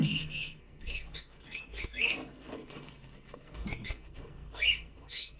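A small finch fluttering and scrabbling inside a cardboard box, in short irregular flurries, mixed with brief high chirps.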